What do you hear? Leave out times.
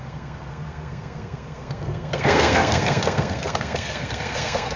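Demolition excavator tearing into a fire-damaged brick and timber building.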